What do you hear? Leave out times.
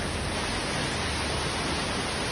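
Steady rushing of a fast-flowing mountain river: an even wash of water noise with no breaks.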